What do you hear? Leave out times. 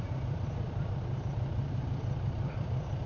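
Helicopter rotor and engine noise heard from inside the cabin, a steady rumble with fast rotor pulsing.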